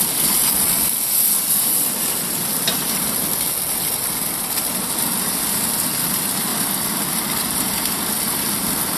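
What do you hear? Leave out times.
Chicken pieces and a vegetable skewer sizzling over a gas grill's flames, a steady hiss, with a few light clicks of metal tongs against the food and grate.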